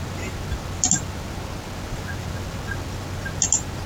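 A computer mouse double-clicked twice, about two and a half seconds apart, against near silence.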